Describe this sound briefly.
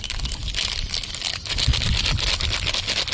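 Plastic maida (flour) packet crinkling continuously as it is squeezed and shaken to pour flour out, a dense, irregular crackle.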